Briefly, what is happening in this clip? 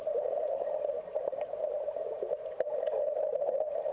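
Steady, muffled underwater noise picked up by a camera held below the surface, a constant rushing hum without breaks.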